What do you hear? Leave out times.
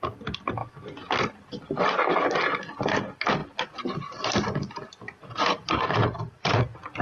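Thin clear plastic packaging crinkling and crackling in irregular bursts as hands peel it off a figure.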